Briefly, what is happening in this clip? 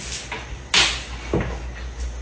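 A handful of scattered knocks and light clatter as flat-pack bookcase panels and loose tools and hardware are moved and set down on the floor, over a low steady hum.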